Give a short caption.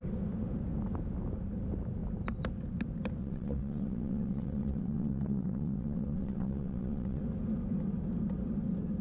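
Wind buffeting the microphone of a bicycle-mounted action camera, mixed with the steady rumble of the tyres on the road while riding.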